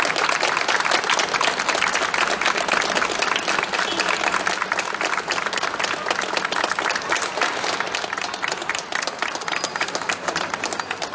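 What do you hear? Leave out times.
Outdoor crowd applauding: many hands clapping fast and dense, slowly thinning out.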